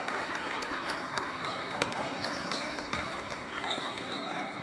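Table tennis ball clicking on bats and table, a few sharp clicks, one about two seconds in and a louder one at the end, over the steady din of a large sports hall with many tables in play.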